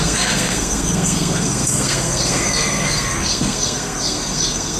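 Background ambience: a steady high insect trill, and from about halfway in a bird repeating short falling chirps about three times a second.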